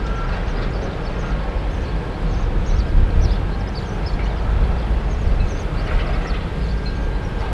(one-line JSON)
{"title": "Delimara, Marsaxlokk, Malta - Delimara power station hum", "date": "2017-04-05 14:15:00", "description": "above Delimara power station, Delimara / Marsaxlokk, Malta. Hum of the gas power plant, distant Freeport sounds\n(SD702, DPA4060)", "latitude": "35.83", "longitude": "14.56", "altitude": "29", "timezone": "Europe/Malta"}